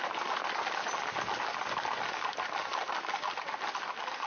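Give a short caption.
Hooves of Camargue horses and bulls running on a paved lane.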